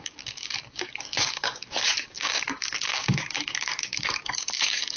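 Foil wrapper of a Tony's Chocolonely chocolate bar being unwrapped by hand, crinkling and tearing in quick, irregular crackles.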